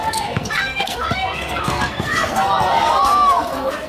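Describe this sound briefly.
Voices of players and spectators shouting and calling out during a basketball game, with a basketball bouncing on a hard outdoor court.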